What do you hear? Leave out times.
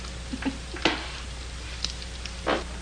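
Steady low hum and hiss from an old video-tape soundtrack.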